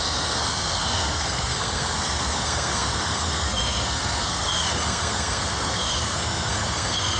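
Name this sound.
wind, bird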